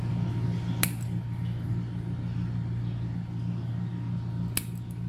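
Small scissors snipping excess cotton wick on a rebuildable dripping atomizer: three sharp snips, one about a second in and two near the end, over a steady low hum.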